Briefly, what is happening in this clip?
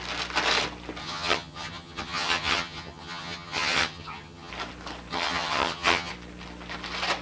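A yellow Labrador tearing and crumpling shiny foil gift wrap with its mouth and paws: irregular bursts of crinkling and ripping that come and go throughout, a few louder rips standing out.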